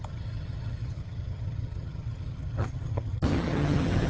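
A minivan engine idling with a steady low hum. About three and a half seconds in it cuts off abruptly to louder, even background noise in an indoor car park.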